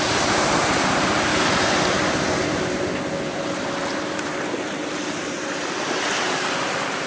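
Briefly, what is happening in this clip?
Small waves breaking and washing onto a sandy beach.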